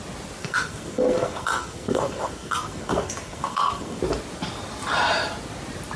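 A person drinking from a glass in a run of about eight quick gulps and lip sounds, then a short breathy exhale after lowering the glass.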